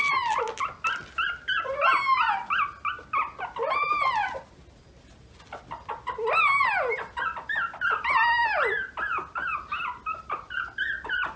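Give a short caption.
Young Maltese puppies, just learning to walk, whimpering and yipping in short, high squeaky calls that rise and fall, almost without pause.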